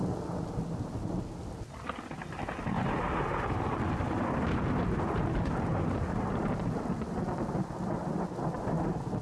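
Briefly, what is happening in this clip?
Thunderstorm: steady heavy rain with rolling thunder.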